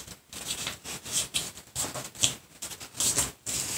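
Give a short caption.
A sheet of paper rustling in short, irregular bursts as hands fold it and press the creases flat.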